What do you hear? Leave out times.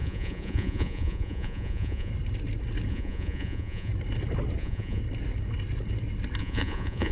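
Steady low rumble of wind and tyre noise from a cyclocross bike being ridden at race pace, with scattered clicks and knocks as it goes over rough ground.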